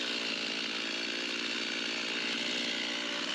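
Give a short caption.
Stihl MS 391 two-stroke chainsaw delimbing hardwood.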